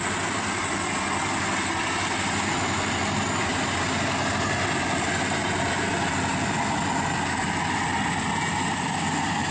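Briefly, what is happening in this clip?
FMWorld WD 102pro rice combine harvester running steadily under load as it cuts and threshes rice, its engine and threshing mechanism making a loud, even hum.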